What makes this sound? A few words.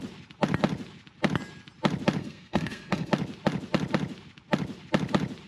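rifle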